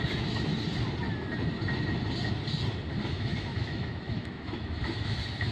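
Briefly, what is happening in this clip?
Passenger train of ICF coaches running past, wheels on the track making a steady rumble that fades as the last coach moves away.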